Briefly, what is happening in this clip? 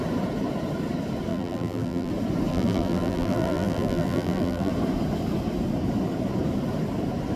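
Sea waves washing against shoreline rocks.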